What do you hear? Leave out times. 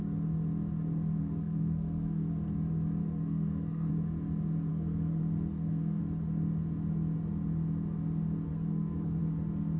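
Cabin noise of a Boeing 777-200 on the ground with its Pratt & Whitney engines running: a loud, steady drone with a rhythmic pulsing.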